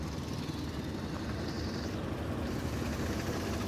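Steady rumble of a moving vehicle, engine and road noise running evenly without a break.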